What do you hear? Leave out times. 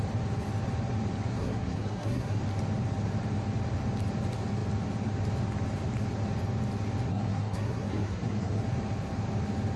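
Steady low machine rumble with a constant hum, unchanging throughout.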